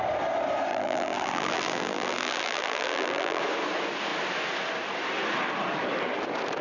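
Twin General Electric F404 jet engines of a Blue Angels F/A-18 Hornet at takeoff power as the jet passes low overhead and climbs away: loud, steady jet noise whose high hiss swells about one and a half seconds in, with crackling near the end.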